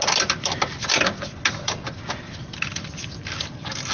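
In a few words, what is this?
hand tools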